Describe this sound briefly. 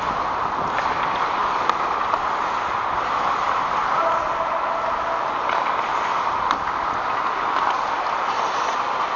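Ice hockey play heard from the referee's helmet camera: a steady noise of skating on the ice with scattered sharp clicks and knocks of sticks, puck and skates.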